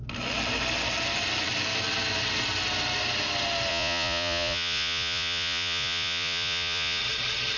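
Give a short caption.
Electric hand drill boring a hole into a carved wooden fishing-lure body.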